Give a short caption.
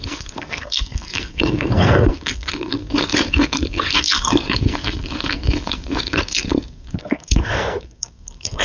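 Close-miked eating sounds from kimchi stew with pork, tofu and ramen noodles: wet chewing and small clicks.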